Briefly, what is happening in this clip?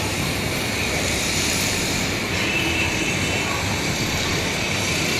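Steady outdoor background noise, a continuous hiss and rumble typical of distant city traffic.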